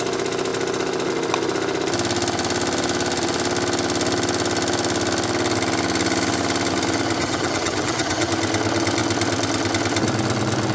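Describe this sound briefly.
Doll vertical toy steam engine running steadily on live steam, with a rapid, even mechanical beat.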